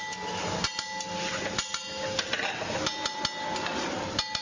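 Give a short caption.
Egg mixture sizzling on a hot flat steel griddle.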